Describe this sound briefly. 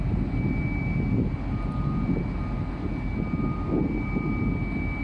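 Steady drone of heavy machinery engines running, with a thin high whine that breaks on and off above the rumble.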